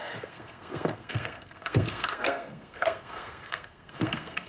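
Scattered soft knocks, taps and rustles of people moving and handling things, with one dull thump about two seconds in.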